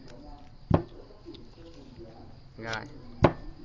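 Two sharp knocks, one about a second in and a louder one near the end, amid quiet talk.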